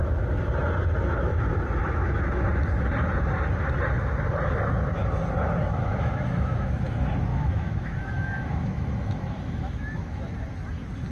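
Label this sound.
volleyball hit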